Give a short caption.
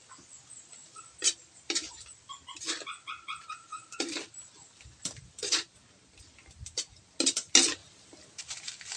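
Metal spatula scraping and knocking against a metal wok as chicken pieces are stirred: irregular clinks and scrapes, several of them sharp and loud.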